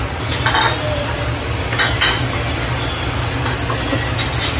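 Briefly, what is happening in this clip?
A spoon stirring milk and ground rice in a metal pot, clinking against the side of the pot at irregular moments, over a steady low hum.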